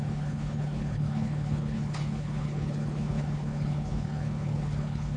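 A steady low mechanical hum with a low rumble under it, and one faint click about two seconds in.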